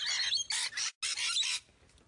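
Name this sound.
lorikeet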